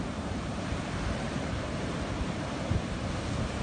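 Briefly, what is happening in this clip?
Ocean surf breaking and washing up the sand, a steady rushing with wind buffeting the microphone.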